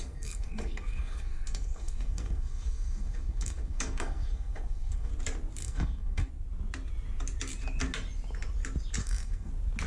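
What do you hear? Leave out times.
Irregular clicks and knocks of screws, tools and parts being handled on a three-cylinder engine's plastic rocker cover during teardown, over a steady low rumble.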